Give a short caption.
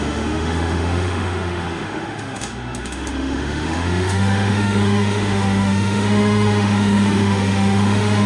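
Caterpillar D6R XL bulldozer's diesel engine working as the blade pushes soil.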